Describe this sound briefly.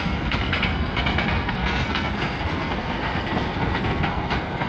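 Double-stack container freight wagons rolling past on the rails.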